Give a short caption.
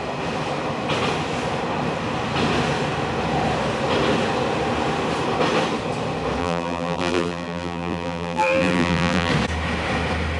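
Diesel railcar running along the line, heard from on board: a steady rumble of wheels and running gear with wheels clicking over rail joints.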